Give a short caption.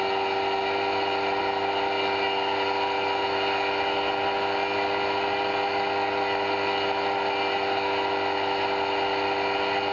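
Electric motor and pusher propeller of an X-UAV Talon RC plane in flight, heard from its onboard camera: a steady, loud whine whose pitch shifts slightly a few times.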